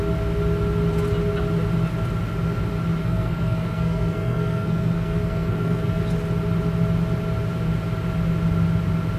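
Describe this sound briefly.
Cabin noise inside a Boeing 777-200ER taxiing: a steady low drone from the engines at taxi power.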